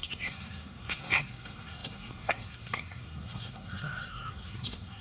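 Young long-tailed macaques giving short, high-pitched screeches and squeals, about six in quick succession, the loudest a little over a second in.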